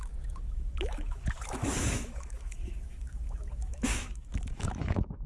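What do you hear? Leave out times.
Lake water sloshing and splashing against a camera held at the waterline, with a constant low rumble and several short splashes.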